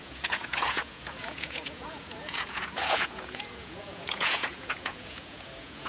artist Vlado Martek making his way through town at the speed of posing white sheets of paper (A4) on the pavement
City of Zagreb, Croatia